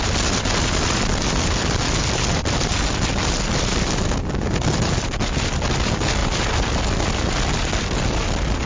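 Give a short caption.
Steady wind rushing over the microphone of a BMW R1200GS Adventure at road speed, with the low running of its boxer-twin engine and tyre noise underneath.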